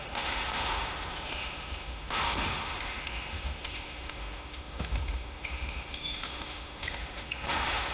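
Badminton rackets striking a shuttlecock in a doubles rally: several sharp hits a second or more apart, the loudest about two seconds in, with short high squeaks between them over a steady low hall rumble.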